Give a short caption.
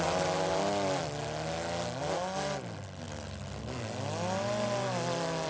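Several economy compact demolition derby cars revving their engines up and down over and over as they push against each other, with a few sharp bangs of impacts along the way.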